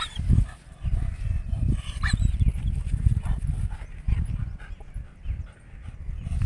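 German shepherd giving two short whimpers, one about a quarter second in and one a little after two seconds, over a steady low rumble of wind on the microphone.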